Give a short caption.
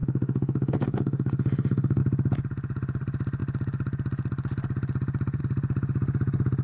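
Kawasaki KZ250 CSR's single-cylinder four-stroke engine, bored out to 305 cc, running.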